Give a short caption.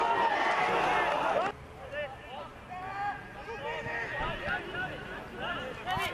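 Indistinct shouts and calls of players and spectators at a football pitch.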